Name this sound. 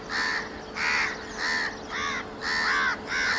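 crow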